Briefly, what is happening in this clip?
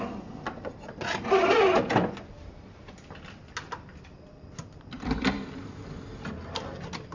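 Plastic DVD cases clicking and sliding against each other as they are handled and sorted in a pile.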